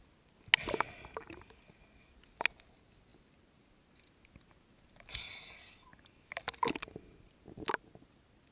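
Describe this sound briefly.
Water sloshing and gurgling as heard through an action camera's underwater housing, with scattered sharp clicks and knocks.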